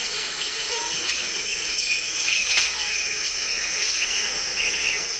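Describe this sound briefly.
Insects buzzing steadily at a high pitch, with scattered bird chirps over them.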